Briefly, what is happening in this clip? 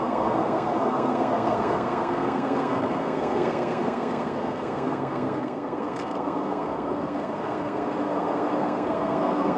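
Steady engine, tyre and wind noise of a car driving, heard from inside the car.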